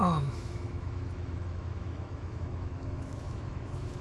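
Steady low background rumble, with a man's short falling "hmm" just after the start.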